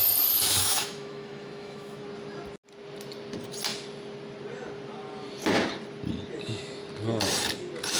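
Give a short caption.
Handheld cordless drill boring holes through wooden spar stock, the bit guided by a steel drill-jig block.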